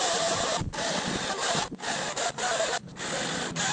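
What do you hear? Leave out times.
EGO CS1800 18-inch 56-volt cordless chainsaw with an Oregon bar and chain, running and cutting through a log.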